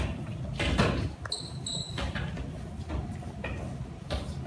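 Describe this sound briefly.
Badminton racquets tapping inflated balloons upward, several players at once, making irregular knocks over a steady low room rumble.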